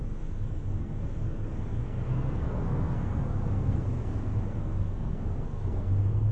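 Steady low hum of a car idling at an intersection, with cross traffic driving past; one passing car swells up about two and a half to three and a half seconds in.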